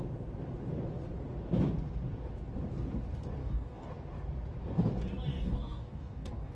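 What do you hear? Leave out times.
Cabin running noise of a 383-series electric express train under way: a steady low rumble from wheels on rail, with a few sharper knocks.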